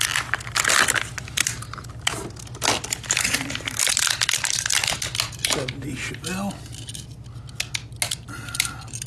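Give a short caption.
Clear plastic blister packaging of a die-cast toy car being crinkled, torn and pried open by hand, in a long run of irregular crackles and sharp snaps, over a steady low hum.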